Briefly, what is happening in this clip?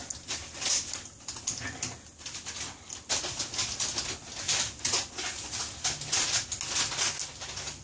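Small irregular clicks and scrapes of tweezers and a thin pry tool against a smartphone's opened insides and flex-cable connectors.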